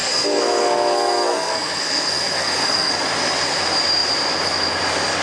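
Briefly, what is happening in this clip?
Nathan K5LA chime horn of an Altamont Commuter Express locomotive sounding the grade-crossing signal.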